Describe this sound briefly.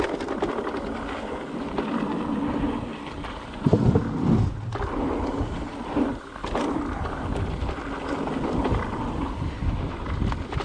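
Mountain bike riding down a dirt flow trail.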